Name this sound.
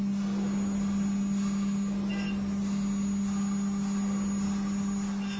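milling machine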